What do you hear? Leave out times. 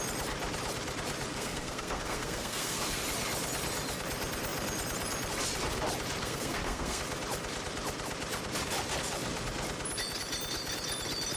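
M60 7.62 mm machine gun firing long, sustained automatic bursts.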